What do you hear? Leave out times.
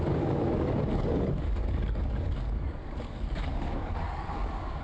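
Vehicle driving at speed on a wet road, heard from inside the cabin.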